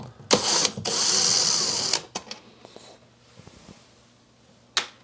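Cordless drill-driver running for about a second and a half as it backs out a screw holding the ventilator's heat exchanger in place, followed by faint handling noises and one sharp click near the end.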